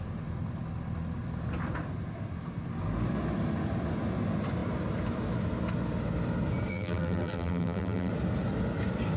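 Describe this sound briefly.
JCB backhoe loader's diesel engine working at high revs.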